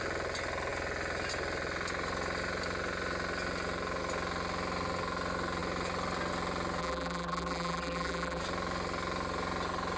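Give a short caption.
Diesel engine of a Kisan Kraft power weeder running steadily under working load.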